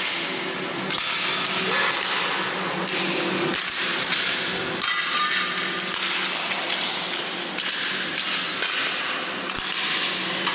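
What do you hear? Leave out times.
Footsteps crunching over sheets of paper laid across the whole floor: a continuous crackling and rustling full of small sharp clicks, over a steady low hum.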